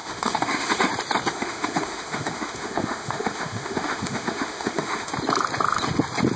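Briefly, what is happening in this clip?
Hoofbeats of a cantering horse on soft arena dirt: a continuous run of dull thuds.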